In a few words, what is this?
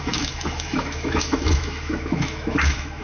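handling noise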